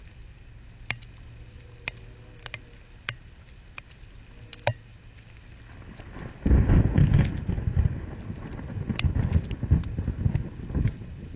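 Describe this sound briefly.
Scattered sharp ticks of raindrops striking the camera housing.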